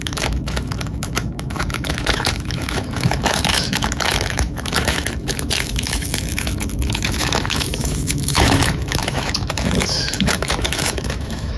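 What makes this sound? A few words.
foil wrapper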